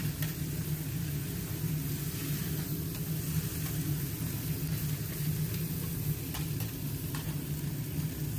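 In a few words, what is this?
deep fryer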